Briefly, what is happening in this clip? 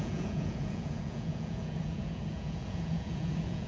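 Freight train's covered hopper and tank cars rolling past, steel wheels on rail making a steady rumble with a constant low hum.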